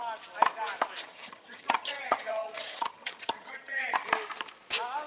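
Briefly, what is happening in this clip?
Rubber handball struck by hand and smacking off a concrete wall during a rally: a run of sharp, irregular smacks.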